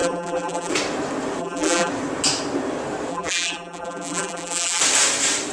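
A few sharp clacks and knocks of items being handled at a surgical prep tray, the loudest two about one and a half and three seconds in, then a brief rustle near the end, over a steady room hum.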